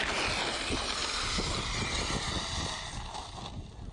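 Arrma Mojave 8S electric RC car running with its brushless motor under throttle, mixed with wind buffeting the microphone. The noise eases off a little after three and a half seconds in.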